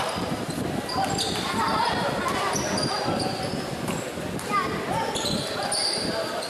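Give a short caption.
Basketball game on an indoor court: the ball bouncing as it is dribbled, sneakers squeaking in many short high chirps, and players and onlookers calling out, echoing in the hall.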